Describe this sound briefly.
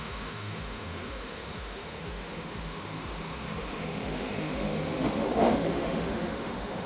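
Dyson Cyclone V10 cordless stick vacuum running on carpet with its motorised brush-bar head: a steady motor whine over a rush of suction.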